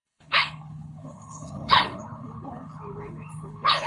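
A puppy's two short, sharp barks about a second and a half apart, then, just before the end, a Rottweiler's bark in reply. A low steady hum runs underneath.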